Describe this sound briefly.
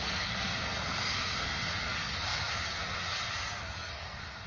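Ryanair Boeing 737 jet airliner's engines running on the runway.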